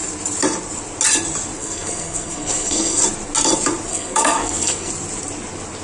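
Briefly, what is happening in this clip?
A spoon stirring raw chopped tomatoes with sugar and spices in a pressure cooker, scraping steadily with a few sharper knocks against the pot.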